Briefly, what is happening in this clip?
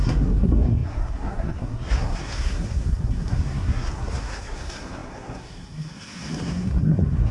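Wind rushing over the microphone of a camera skiing downhill, a loud low buffeting.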